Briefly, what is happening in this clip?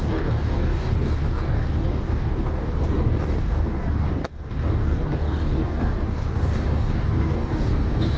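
Minibus engine and road noise heard from inside the cabin, a steady drone.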